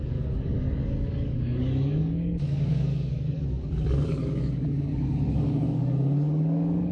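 Car engines accelerating away one after another, each note rising in pitch over a low rumble. The first climb breaks off suddenly about two and a half seconds in, and a second long climb runs from about four and a half seconds until near the end.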